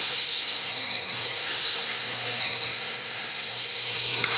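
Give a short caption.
Table saw running steadily, its spinning blade ripping walnut boards lengthwise: a constant motor and blade hum under the hiss of the cut.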